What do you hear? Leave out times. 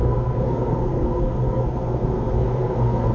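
Steady wind rumble over an action camera's microphone on a road bicycle riding at speed, with the hum of tyres on tarmac underneath.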